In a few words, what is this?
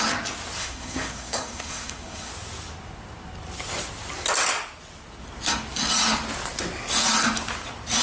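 chainsaw file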